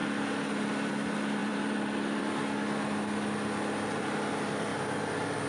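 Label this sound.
diesel engine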